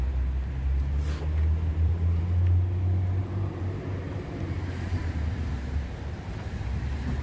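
Road traffic: car engines running and pulling past close by in slow traffic, a low engine drone that swells about one and a half to two and a half seconds in and eases off near the end.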